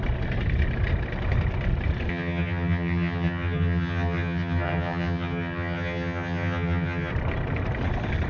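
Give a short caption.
Small boat's outboard motor running at idle.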